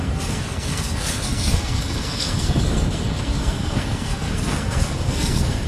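Open-top freight wagons rolling slowly past during shunting: a steady low rumble of steel wheels on the rails, with irregular metallic rattling and clanking from the wagons' running gear and couplings.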